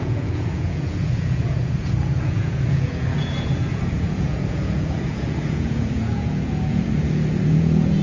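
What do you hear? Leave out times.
Indistinct murmuring voices over a steady low rumble.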